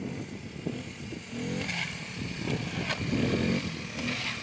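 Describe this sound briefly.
Piaggio Zip 4T scooter's small four-stroke engine revving up and down over several edited takes.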